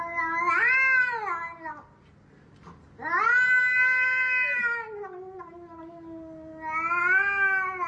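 Domestic cat yowling in long, drawn-out calls: one ending about one and a half seconds in, then after a short pause a longer one of about five seconds that rises and falls in pitch and swells again near the end.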